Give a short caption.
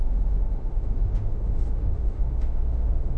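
Steady engine and road rumble of a Renault Triber, heard from inside the cabin while driving.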